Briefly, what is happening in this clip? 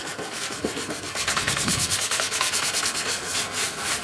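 Sandpaper rubbed by hand back and forth over a repaired rust spot on a painted steel range drawer front, in quick, even strokes, smoothing the repair before it is painted.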